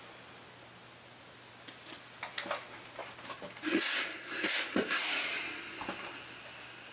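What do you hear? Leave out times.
Denim jeans being handled and folded on a padded board, with fabric rustling and a few light clicks from a sliding plastic sewing gauge.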